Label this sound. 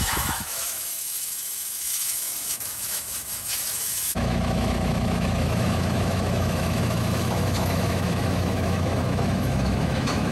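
air compressor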